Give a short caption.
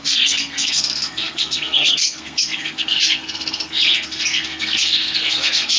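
A flock of caged budgerigars chattering without a break: many quick, overlapping chirps and warbles.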